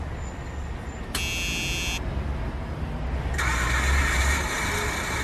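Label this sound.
truck engine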